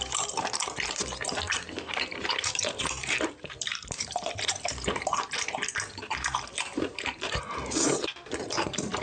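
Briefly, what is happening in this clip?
Close-miked wet chewing and mouth smacks of a person eating octopus in a thick spicy sauce, a dense stream of sticky clicks.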